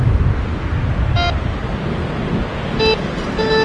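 White's MX7 metal detector giving short target-tone beeps as the coil sweeps over a buried target that it reads as a penny. There is one higher beep about one and a half seconds in, then two lower, slightly longer beeps near the end, over a steady low rush of wind and surf.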